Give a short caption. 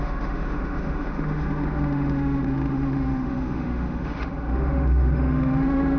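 Bass boat's outboard motor running hard at speed.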